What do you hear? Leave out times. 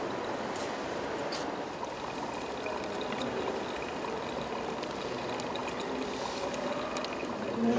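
Steady soft trickle of water.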